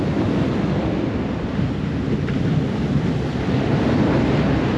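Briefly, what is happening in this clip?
Ocean waves breaking and washing up the shore.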